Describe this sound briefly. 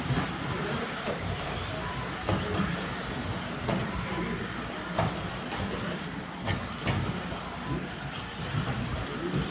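A pack of electric 1/10-scale RC buggies racing on a clay track. The cars run steadily, with scattered sharp clicks and clacks from landings and contacts.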